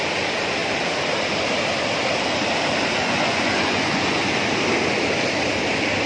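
Steady rush of fast stream water pouring over a rock ledge and down a rocky channel at the lip of a waterfall.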